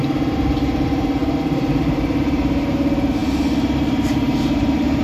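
A motor running steadily, with an even low drone and a fast, regular pulse.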